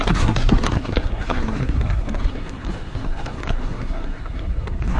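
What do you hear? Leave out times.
Mountain bike rolling downhill over loose flat stones: the tyres crunch and clatter over the rock, with many sharp clicks of stones knocked against each other, over a steady low rumble.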